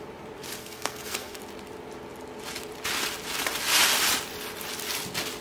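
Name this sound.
hair weave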